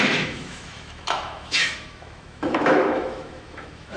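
Push broom sweeping a hard floor: a series of short swishing strokes, about five, each starting sharply and fading away.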